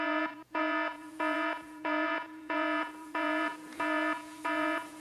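iPhone alarm going off: a buzzy beep of one steady pitch, repeating evenly about three times every two seconds.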